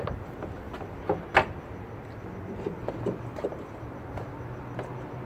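Handling clicks and knocks of plastic and metal as an H13 LED headlight bulb is worked into the back of a headlight housing: a sharp click right at the start and another about one and a half seconds in, then scattered light ticks, over a faint steady low hum.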